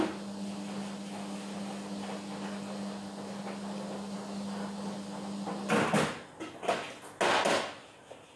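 Kitchenware being handled and set down at a sink: a cluster of sharp knocks and clatters near the end, over a steady low hum that stops just before them.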